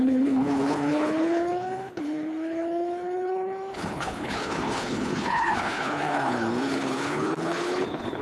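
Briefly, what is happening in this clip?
Rally cars accelerating hard out of hairpins. First a Porsche 911 GT3's engine climbs steadily through the revs.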